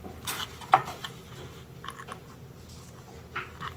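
Scattered faint clicks and taps of small plastic parts being handled: the wing's servo lead connectors and Y-harness. The sharpest click comes about a second in, over near-silent room tone.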